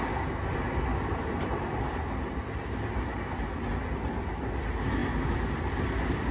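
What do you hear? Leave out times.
Inside a JR East E233-0 series electric commuter train running on jointed rail: a steady low rumble with the wheels clacking over rail joints now and then.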